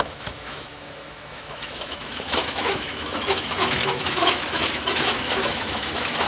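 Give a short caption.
Black plastic nursery pots knocking and scraping as they are handled and set down, a busy run of short clicks and rustles.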